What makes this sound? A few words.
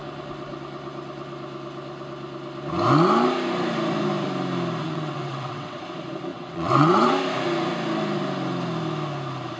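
car exhaust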